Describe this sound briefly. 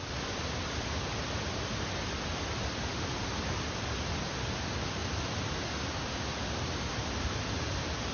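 Waterfall in full spate and the rapids below it.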